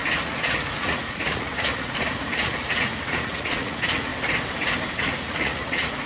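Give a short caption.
Fishing boat's engine running steadily.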